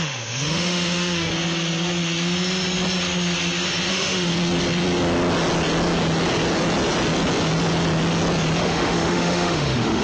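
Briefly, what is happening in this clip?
Quadcopter's electric motors and propellers droning loudly close to the onboard phone's microphone, the pitch dipping and shifting as the throttle changes.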